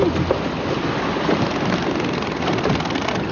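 Wind buffeting the microphone in an open fishing boat on the water, a dense steady rush. A low steady hum cuts off about half a second in.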